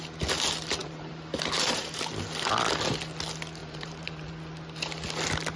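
Plastic parts bags crinkling and rustling as a gloved hand rummages through a plastic bin of bagged hardware, in irregular crackles with a sharp one just after the start. A steady low hum runs underneath.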